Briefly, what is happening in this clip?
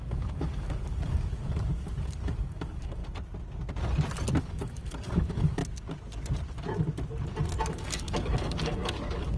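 Truck driving over a rough wooded dirt trail, heard from inside the cab: a steady low rumble of engine and tyres, with scattered knocks and rattles as it bounces over the ground.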